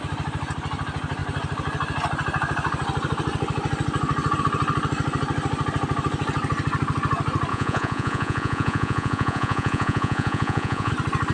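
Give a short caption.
A small engine running steadily with an even low pulse.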